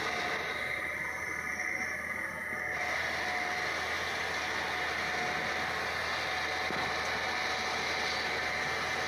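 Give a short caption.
Landini farm tractor running steadily under load as it pulls a disc harrow through ploughed soil.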